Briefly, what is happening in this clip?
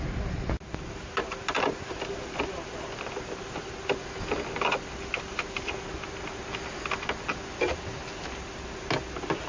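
Hand ratchet wrench clicking in short irregular runs, with tools and socket knocking against metal and plastic, as the tail lamp's retaining nuts are worked loose.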